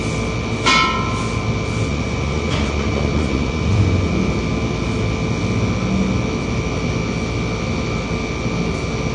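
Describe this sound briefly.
A steady electrical hum with a thin, constant high whine.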